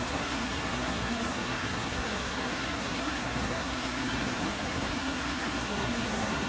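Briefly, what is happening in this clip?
Soft scratching of a 6B graphite pencil shading on sketchbook paper over a steady background hum.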